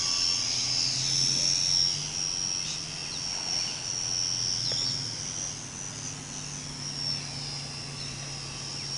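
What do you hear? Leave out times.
Small electric RC floatplane's 300-size motor and propeller running at full power.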